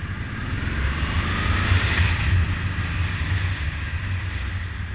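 Cruiser-style motorcycle engine running steadily under way, with wind rushing over the microphone. The wind noise swells about one and a half seconds in.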